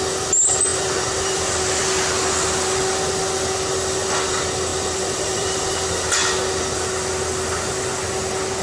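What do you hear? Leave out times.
Vermeer 16-ton horizontal directional drilling rig running steadily, a constant machine drone with a steady whine on top.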